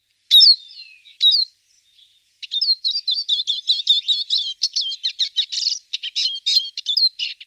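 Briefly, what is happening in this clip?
Eurasian siskin singing.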